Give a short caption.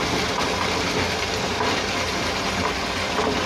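Tomato-onion masala gravy simmering and sizzling in a pot, with a few light knocks and clatters as cauliflower florets are tipped in from a metal bowl.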